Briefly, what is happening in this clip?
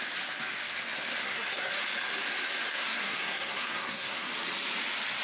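Battery-powered Paw Patrol toy train running steadily along plastic track, its small motor and gears whirring without a break as the wheels roll over the track joints.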